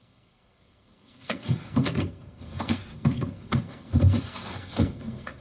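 A fabric storage box on a stone floor knocking and scraping as a cat noses into it and shoves it about: a string of irregular dull knocks and scuffs starting about a second in, the loudest just past the middle.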